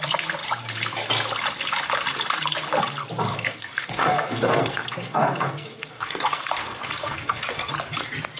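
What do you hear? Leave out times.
Kitchen tap running, the stream splashing over hands and into a stainless steel sink and a basin of water as a small object is rinsed.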